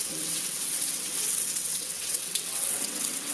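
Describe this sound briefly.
Wagyu steak searing in a hot frying pan: a steady sizzle of fat and juices.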